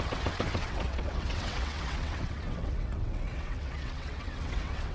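Steady rushing noise of wind and water, with a low rumble underneath.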